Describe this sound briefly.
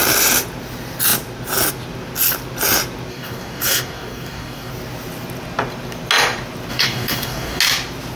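Tableware clicking and clinking on a table during a meal: about a dozen separate light knocks of chopsticks and dishes.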